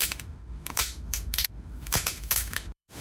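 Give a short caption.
Slime being handled.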